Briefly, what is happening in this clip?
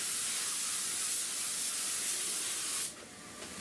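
Compressed-air gravity-feed spray gun hissing steadily as it sprays the coat. The hiss stops briefly each time the trigger is let go, several times in quick succession in places.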